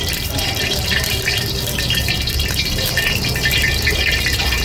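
Hot cooking oil sizzling and crackling in a wok, a dense, steady spatter of tiny pops, with a low steady rumble underneath.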